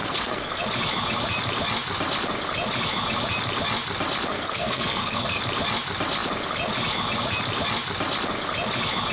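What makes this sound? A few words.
pen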